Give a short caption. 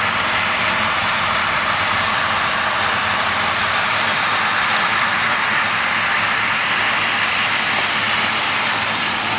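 Claas Lexion 560 combine harvester threshing soybeans.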